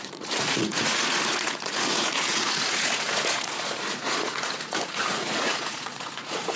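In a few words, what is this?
packaging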